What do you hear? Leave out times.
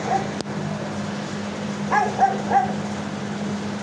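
Shelter dogs barking from the kennels.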